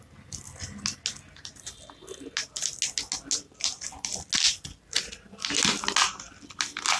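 Clear plastic pouch crinkling and crackling as hands pull at its sealed edge to open it. The crackles are sparse at first, then come thicker and louder from about halfway through, with the loudest bursts near the end.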